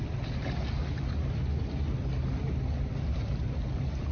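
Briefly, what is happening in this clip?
Steady wash of fast, choppy sea water against a rock seawall, with a constant low rumble and no single loud event.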